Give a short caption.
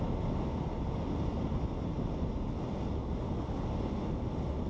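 Wind buffeting the camera's microphone while riding a BMW R1200 GS Adventure, its boxer-twin engine running steadily underneath.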